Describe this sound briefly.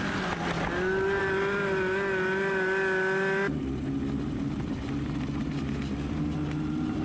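Onboard sound of a Focus midget race car's four-cylinder Ford Focus engine at racing speed on a dirt oval. The engine note holds high down the straights.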